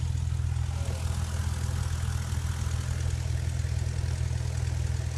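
1998 Cessna 172R's four-cylinder Lycoming engine and propeller running steadily, heard inside the cabin as a loud, even low drone.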